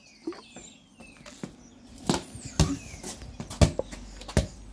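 A football being kicked and bounced on a paved patio: a series of sharp, separate thuds, about five, in the second half.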